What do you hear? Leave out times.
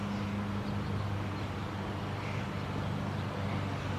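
Monorail car running along its rail: a steady low mechanical hum over a rumble.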